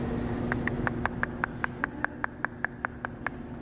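A rapid run of sharp clicks, about five a second for a couple of seconds, made to catch the attention of a resting white rhinoceros, over a steady low hum.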